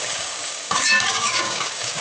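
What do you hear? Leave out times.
Onions frying in hot oil, stirred with a spoon with light scraping clicks.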